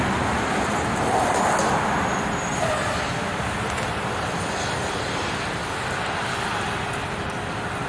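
Steady low outdoor rumble, like distant road traffic.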